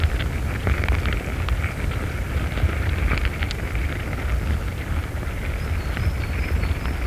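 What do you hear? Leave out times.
Wood ants moving over the needle thatch of their nest, picked up by contact microphones: a dense, steady crackling and fizzing with scattered sharper ticks.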